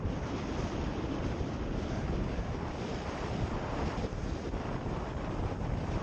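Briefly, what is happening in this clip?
Heavy wind buffeting on a helmet-mounted GoPro's microphone as a bicycle descends a paved road at about 26 to 36 mph, a dense low rushing that stays steady throughout.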